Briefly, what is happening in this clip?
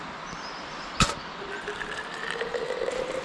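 A single sharp metallic clink from a camp-stove kettle's lid, over a steady outdoor hiss with birds calling.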